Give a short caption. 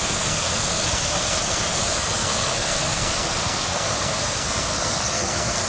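Water of an ornamental garden cascade falling steadily over concrete tiers and stone steps into basins, a constant rush of falling water.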